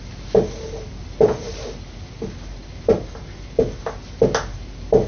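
Dry-erase marker tapping and stroking on a whiteboard as dots and circles are drawn, a series of short, sharp taps roughly one or two a second.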